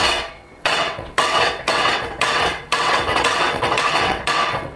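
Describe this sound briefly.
Hand hammer striking a hot metal bar clamped in a bench vise, bending it during hand forging.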